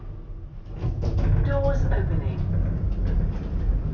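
Lift car doors sliding open with a low rumble and clatter, starting about a second in, on arrival at the ground floor.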